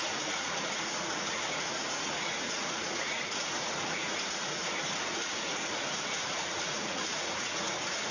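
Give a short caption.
Heavy rain falling on an iron roof, a loud, dense, even hiss with no let-up.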